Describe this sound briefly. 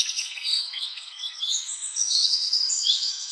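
Birdsong.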